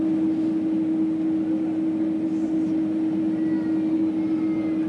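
Cabin noise inside a Boeing 767-300ER while taxiing: the jet engines running with a steady hum and a strong constant tone over even rushing noise.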